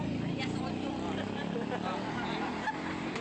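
A motor vehicle's engine running close by, easing off about one and a half to two and a half seconds in, with voices talking over it.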